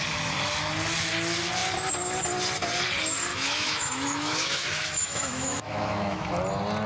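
Drift car's engine revving up and down while its rear tyres screech in a smoky sideways slide. About two-thirds through, the sound cuts abruptly to other drift cars' engines running steadily.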